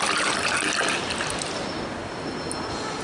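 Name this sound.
liquid pouring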